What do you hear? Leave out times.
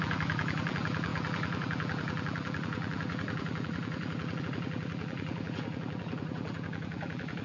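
Single-cylinder diesel engine of a two-wheel hand tractor running steadily with cage wheels in a wet rice paddy, its sound growing steadily fainter as the tractor moves away.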